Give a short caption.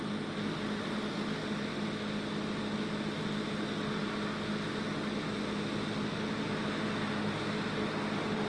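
Engine of a Bergmann Roll-Packer RPM 7700 mobile waste compactor running steadily with a low hum, growing gradually louder as the machine drives up alongside a container.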